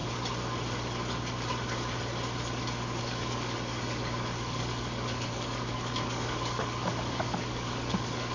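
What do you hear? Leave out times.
Aquarium water bubbling and trickling over a steady low hum from the tank's equipment.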